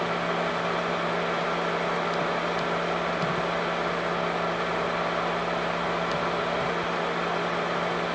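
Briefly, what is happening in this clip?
Film projector running, a steady mechanical whir over a constant low hum, with a few faint ticks.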